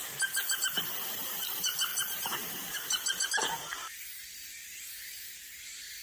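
Short, high-pitched animal calls in quick runs of four or five, three runs in all. About four seconds in, the sound cuts off abruptly, leaving only a faint hiss.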